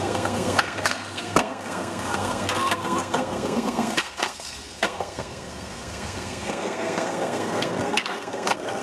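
Skateboard wheels rolling over concrete, broken by a series of sharp clacks of the board popping and landing.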